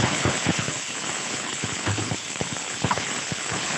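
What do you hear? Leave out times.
Chopped onion and tomato sizzling in hot oil in a frying pan, a steady hiss with scattered sharp pops, as they are stirred with a wooden spatula.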